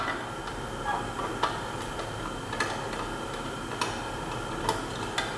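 Flathead screwdriver working a screw out of a machine's front panel: a handful of short, sharp metallic clicks, about one a second, over a faint steady hum.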